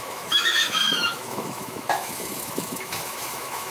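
A short, high-pitched squeal of several tones lasting about a second, followed about a second later by a single sharp click.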